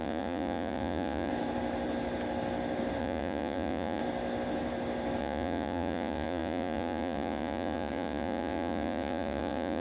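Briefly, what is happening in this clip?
A steady machine hum with several fixed tones over a faint hiss, unchanging throughout.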